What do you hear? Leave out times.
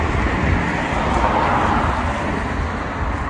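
A car passing on a wet road.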